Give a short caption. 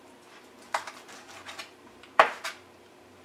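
Large kitchen knife slicing through cooked venison steak, the blade knocking on the cutting board in short groups of strokes.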